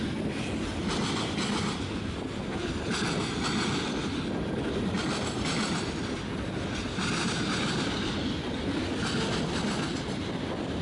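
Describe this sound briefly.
Freight cars of a mixed manifest train rolling steadily past at trackside. Their steel wheels make a continuous loud rumble on the rails, with repeated clatter as the trucks cross the rail joints.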